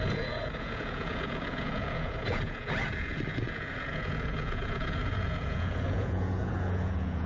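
Road traffic heard from a camera at road level: car engines and tyres rumbling past, with a short rising whine about two and a half seconds in and a steady low hum near the end.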